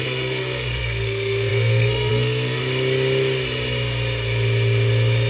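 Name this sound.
car engine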